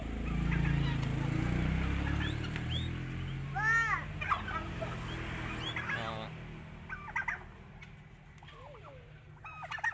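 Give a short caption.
Domestic turkeys and guinea fowl calling.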